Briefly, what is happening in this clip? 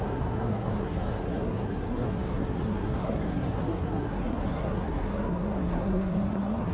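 Speedboat engine running steadily at speed, a constant hum under a broad rush of wind on the microphone and water.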